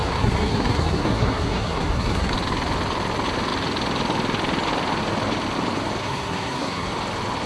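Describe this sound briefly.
Military helicopter turbine engines running on a flight line.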